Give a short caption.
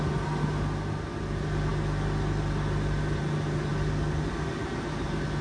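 Regional multiple unit standing at the platform with its onboard equipment running, a steady hum.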